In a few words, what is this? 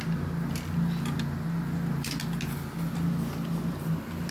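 toy car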